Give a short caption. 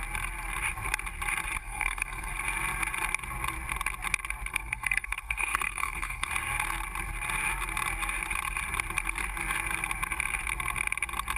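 Can-Am ATV engine running steadily under way on a dirt trail, its pitch wavering slightly with the throttle.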